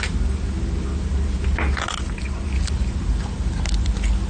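Cat crunching its food: a few sharp, irregular crunches, the loudest cluster about two seconds in, over a low steady hum.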